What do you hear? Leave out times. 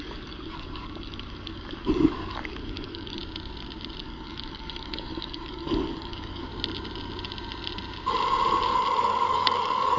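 Underwater ambience picked up by a camera in a waterproof housing.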